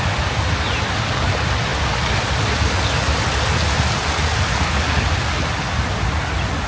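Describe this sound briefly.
Water running and splashing down a stepped cascade (a water staircase) in a steady, even rush.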